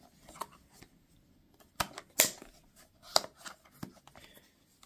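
A double-sided plastic lure box being handled, giving a handful of separate sharp clicks and knocks, the strongest about two to three and a half seconds in.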